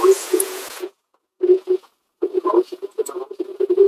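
Steady microphone background hiss and hum that cuts off abruptly about a second in, as a noise-suppression filter is switched on. After that, faint sound comes through only in short, chopped fragments with dead silence between them, the way a gate or suppressor passes only the louder moments.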